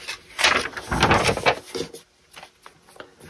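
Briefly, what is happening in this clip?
Glossy magazine pages being turned and handled.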